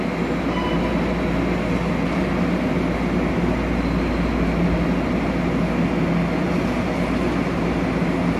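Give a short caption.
Nishitetsu electric train at a station platform.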